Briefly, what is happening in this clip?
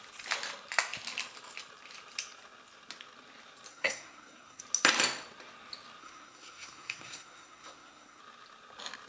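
Small hard plastic pieces of a Kinder Joy capsule and its toy clicking and knocking against a wooden table as they are handled, in scattered irregular taps with a few louder knocks.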